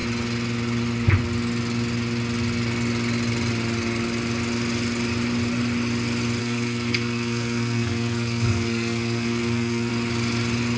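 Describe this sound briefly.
Excavator's diesel engine running steadily while the hydraulic boom swings the loaded bucket out.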